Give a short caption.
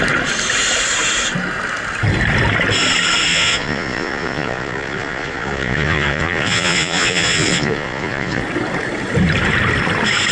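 Underwater scuba breathing through a regulator.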